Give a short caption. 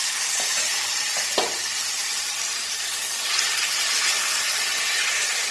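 Wheat-flour batter sizzling on a hot tawa griddle: a steady hiss that slowly weakens as the pancake cooks.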